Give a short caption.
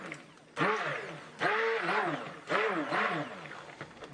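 Handheld stick blender run in short bursts in thick cold-process soap batter, its motor whining up and down in pitch with each burst, several times.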